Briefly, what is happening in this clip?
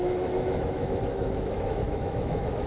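Electric go-kart's motor whining.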